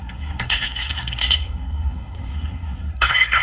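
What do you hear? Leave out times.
Light metallic clicks of a hand Torx driver working the T30 screws on a BMW R18 B's upper engine cover.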